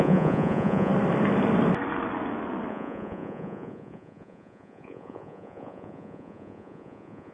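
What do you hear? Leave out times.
Paramotor engine and propeller running steadily under power, with a slightly wavering pitch.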